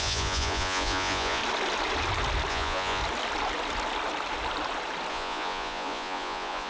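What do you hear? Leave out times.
Creek water running steadily.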